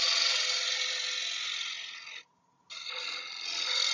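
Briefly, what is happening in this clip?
A woodturning tool cutting into spinning oak on a lathe: a scraping hiss as shavings come off, in three long passes with short pauses between them.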